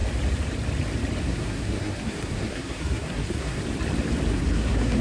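Wind buffeting the microphone: a steady low rumble with a faint hiss above it.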